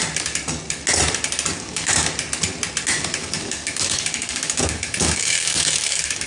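SRAM Eagle 12-speed chain running over the cassette and through the rear derailleur of a bike turned by hand in a repair stand, with rapid ticking and a sharp louder click about once a second as it changes gear. It shifts cleanly now that the B-gap is adjusted and the bent derailleur hanger has been straightened.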